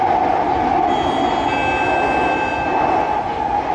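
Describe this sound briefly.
Inside an SMRT Kawasaki–CRRC Sifang C151B metro train in motion: a steady rumble of the wheels and running gear.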